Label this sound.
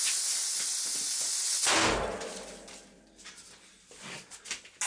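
firecracker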